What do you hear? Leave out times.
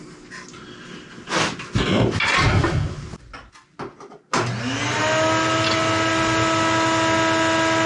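A few knocks as the board is set against the fence.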